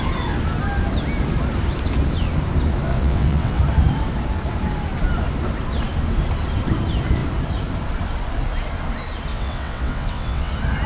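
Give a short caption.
Forest ambience: a steady high insect drone with scattered short bird chirps over a low rumble. It starts and stops abruptly.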